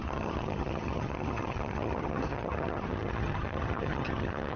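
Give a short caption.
Electric bike's tyres rolling downhill over a rough winter trail: a steady crackling hiss full of small clicks.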